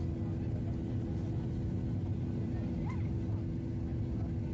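Cabin noise of a Boeing 737-800 climbing after takeoff: the steady, loud roar of its CFM56-7B turbofan engines with a constant hum running through it, heard from a window seat beside the engine.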